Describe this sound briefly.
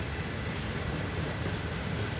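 Freight cars of a CN mixed freight train (boxcars, lumber cars and tank cars) rolling steadily past, a continuous noise of steel wheels on the rails.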